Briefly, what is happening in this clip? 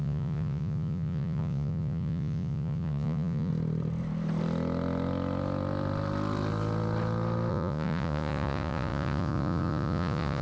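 Motorcycle engine running under way, heard over wind rushing past the helmet camera.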